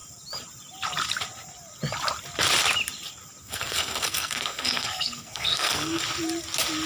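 Bursts of rustling and handling noise as a person moves through wet grass and works a fishing set-line, the loudest about two and a half seconds in and again over the last three seconds. Short repeated chirping calls sound throughout.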